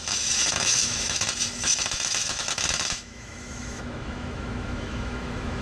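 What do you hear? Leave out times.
Eastwood MIG welder laying a bead on the steel axle housing.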